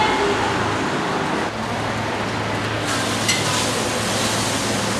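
Steady traffic and street noise with a low hum, with one light click about three and a half seconds in.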